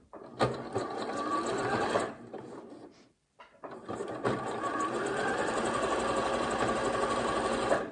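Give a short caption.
Bernette b38 computerized sewing machine stitching a zigzag seam through chunky knitted fabric, in two runs.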